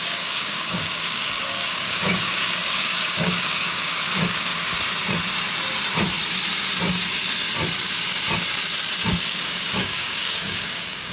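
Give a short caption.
Steam locomotive venting steam in a loud, continuous hiss as it sets off.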